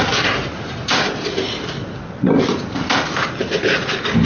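Handling noise of helmet liner parts being turned over and fitted: scattered sharp clicks and rustles, with a quick run of small clicks a little past three seconds in.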